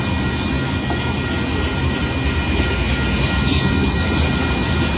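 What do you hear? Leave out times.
Union Pacific gravel and hopper cars rolling past a grade crossing: a steady rumble of steel wheels on the rails, with a few thin, steady high-pitched tones over it.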